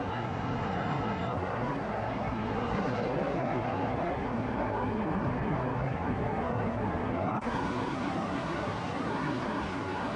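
Shallow river rushing over a rocky bed: a steady, even rush of water.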